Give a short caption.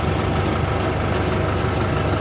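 Farm tractor engine running steadily while the tractor drives, heard from the driver's seat.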